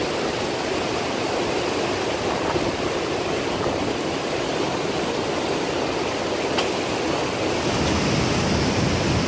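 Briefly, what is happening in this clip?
Strong storm wind blowing through trees.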